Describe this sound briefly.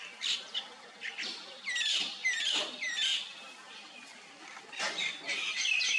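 High-pitched animal calls: many short, sharp chirps and squawks in quick runs.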